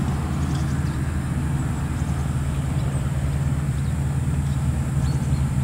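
A steady low rumble of outdoor background noise, with a few faint, short, high chirps scattered through it.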